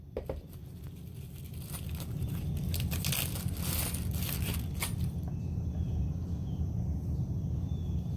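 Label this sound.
impact driver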